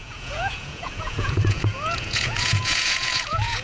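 Passengers on a tour speedboat shrieking and shouting in short rising calls, one held long, as the boat runs into the heavy spray of Iguazú Falls; the rush of falling water and spray on the boat swells loud about halfway through.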